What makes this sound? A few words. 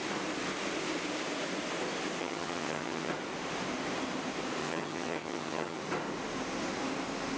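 subway train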